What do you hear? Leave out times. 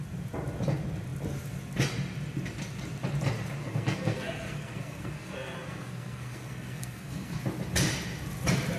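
Small tow tractor driving along with a steady low hum, pulling a trailer that rattles and clatters over the floor, with scattered sharp knocks from the trailer.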